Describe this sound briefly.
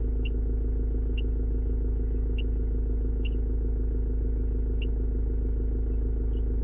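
Ford Transit 2.0 TDDi four-cylinder diesel engine idling steadily. Several short high blips come from the handheld diagnostic scan tool as its arrow key is pressed.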